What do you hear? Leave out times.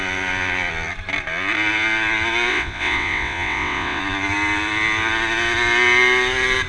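Small racing moped engine running hard, its pitch rising and falling with throttle and gear changes.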